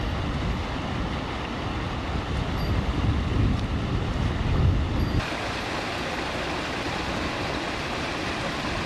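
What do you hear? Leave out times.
Rushing mountain stream pouring over rocks and small cascades: a steady, loud rush of water.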